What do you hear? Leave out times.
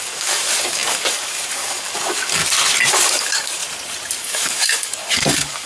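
Hand tools and metal engine parts of a Maytag Model 72 twin-cylinder engine being worked on a workbench during disassembly: scattered clinks and knocks of steel on cast metal, with stretches of scraping and rasping.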